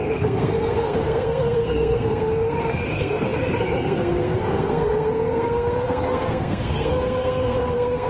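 Electric go-kart's drive motor whining at speed, its pitch dipping about halfway through and climbing again, over continuous tyre and track noise. Two brief high squeals come near the start and about a third of the way in.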